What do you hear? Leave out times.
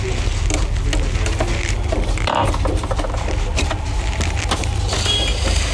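Small clicks and taps of plastic and metal as connectors and ribbon cables are unplugged inside an opened HP G4 laptop while its motherboard is taken out.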